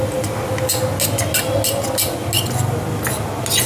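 Metal spoon stirring custard powder into cold milk in a steel bowl, scraping and clicking against the bowl in short, irregular strokes, over a faint steady hum.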